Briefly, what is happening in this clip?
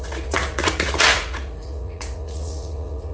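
Tarot cards handled on a cloth-covered table: a few sharp knocks as the cut piles of the deck are picked up and set down.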